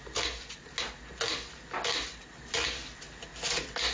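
Kitchen knife slicing a white onion on a wooden cutting board: about seven crisp cuts, each ending in a knock of the blade on the board, roughly one every half second.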